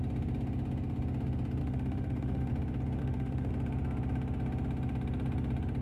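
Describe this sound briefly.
Wooden boat's engine running at a steady, even pace while the boat is underway: a loud, unchanging drone.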